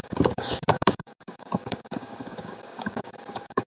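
Computer keyboard typing: a quick, irregular run of key clicks with a short pause a little over a second in.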